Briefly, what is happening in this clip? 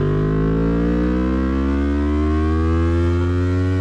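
Yamaha MT-03's 321 cc parallel-twin engine through an SC-Project CRT full exhaust, running loud.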